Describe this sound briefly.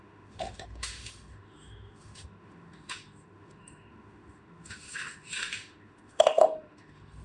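Green chillies, coriander and garlic cloves dropped by hand into a stainless-steel mixer-grinder jar.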